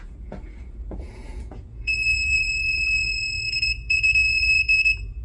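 K68+ anti-spy bug detector's alarm going off as it picks up the router's radio signal. A loud, high-pitched steady tone starts about two seconds in and holds for over a second, then breaks up into a string of short, stuttering beeps.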